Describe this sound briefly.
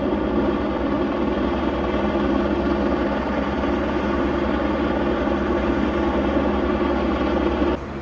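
Police helicopter flying overhead, its rotor and engine making a steady, continuous drone.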